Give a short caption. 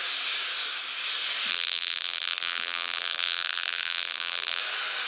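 ČSD class 354.1 steam locomotive 354.1217 venting steam with a steady, loud hiss.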